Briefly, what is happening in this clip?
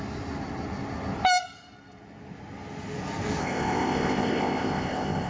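Freight train hauled by two Siemens Class 189 electric locomotives running through a station: a steady rumble.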